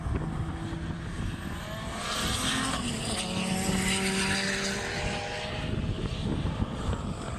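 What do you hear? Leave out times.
Ford Escort Mk2 race car passing at speed on the circuit.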